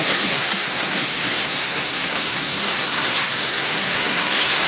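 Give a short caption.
Lionel O-gauge model trains running on three-rail track, a steady whirring rumble of wheels and motors.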